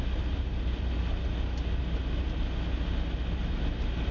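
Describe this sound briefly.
Light aircraft's propeller engine running at low power with a steady low drone, heard from inside the cockpit while the plane rolls out and taxis after landing.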